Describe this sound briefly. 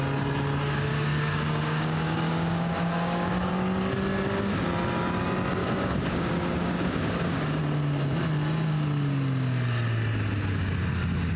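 Honda CB1000R's inline-four engine heard from the rider's seat, its pitch dropping off and climbing again several times as the bike slows for and accelerates out of bends, over wind rush.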